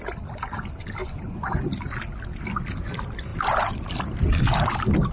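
Water lapping and splashing right at a camera held just above the sea surface, over a low rumble of wind on the microphone. The splashes come irregularly and grow louder in the second half.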